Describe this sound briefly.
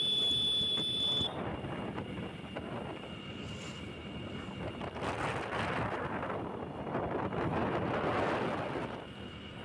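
Wind rushing over the phone's microphone with road noise while riding on a motorbike.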